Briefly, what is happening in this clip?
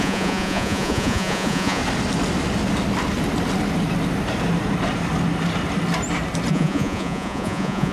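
Diesel-hauled heritage train passing close by.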